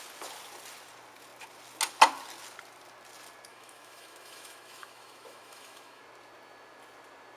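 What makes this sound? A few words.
click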